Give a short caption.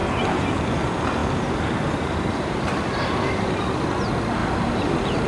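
Distant small helicopter flying low, a steady even drone of rotor and engine, with birds chirping briefly now and then.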